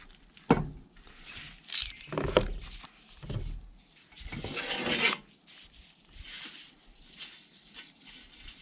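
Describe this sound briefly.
A knife chopping fresh dill and rosemary on a metal baking tray.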